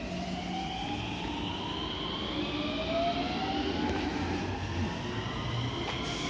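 JR West 223 series 2000-subseries electric train pulling out and accelerating, its traction motor whine rising steadily in pitch in several tones at once over a low wheel rumble. A single sharp click comes near the end.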